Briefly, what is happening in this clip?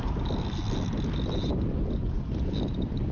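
Wind buffeting the microphone.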